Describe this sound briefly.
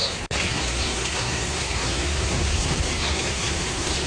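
Steady rain falling on tree leaves and a wet tiled floor, an even rushing hiss with a few short high sounds mixed in.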